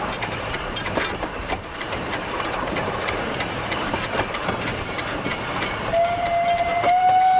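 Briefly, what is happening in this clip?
Steam locomotive rolling slowly, its wheels and running gear making a steady clatter.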